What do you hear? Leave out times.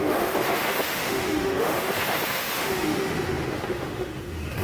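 Twin-turbocharged Mercedes-Benz M119 V8 running on its first start-up.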